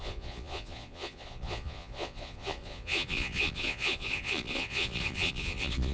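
Bow saw cutting through a fallen conifer trunk, rasping back and forth at about three strokes a second. The strokes get louder and quicker about halfway through and stop as the log is cut through, followed by a dull thump.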